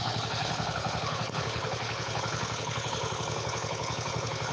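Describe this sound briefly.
The 12-horsepower single-cylinder diesel engine of a walk-behind power tiller running steadily under way, with a rapid, even firing beat.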